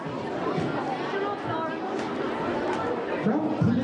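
Many voices chattering at once in a large hall, students at their tables talking among themselves, with no single voice standing out.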